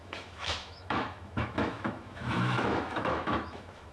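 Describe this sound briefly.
Bottles and jars being set into refrigerator door bins and onto shelves: clusters of short knocks and clinks, with a few quieter gaps between them.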